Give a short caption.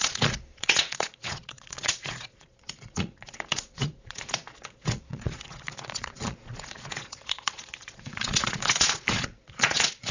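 Slime Obsidian's Bluebubble Cream, a thick and glossy slime with marshmallow foam beads, being squeezed and stretched by hand: a steady run of clicky bubble pops and crackles.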